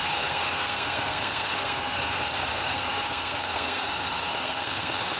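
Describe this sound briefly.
Milling machine spindle running steadily, driving a disc-type gear cutter during gear cutting; a constant whir with a high hiss.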